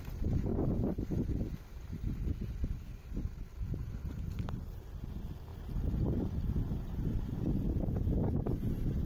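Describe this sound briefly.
Wind buffeting the microphone of a moving motorcycle.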